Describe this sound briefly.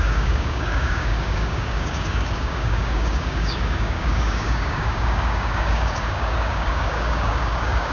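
Outdoor ambience.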